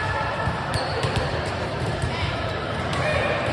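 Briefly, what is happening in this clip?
Volleyball being played in a large gym: sharp slaps of hands and forearms on the ball through a rally.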